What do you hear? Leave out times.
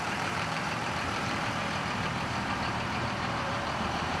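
A 2001 Dodge Ram 2500's Cummins 5.9-litre inline-six diesel engine idling steadily.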